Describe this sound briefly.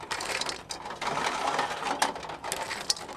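Raw quail eggs being washed by hand in a metal basin of water.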